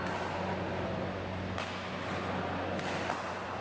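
Badminton hall room noise between rallies: a steady low hum under a dense background noise, with a few sharp knocks about one and a half and three seconds in.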